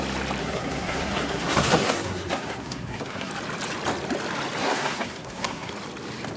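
A boat's motor idles with a steady low hum that cuts off about one and a half seconds in. Water then splashes and sloshes at the boat's side, with a few sharp splashes, as a hooked white sturgeon is brought alongside.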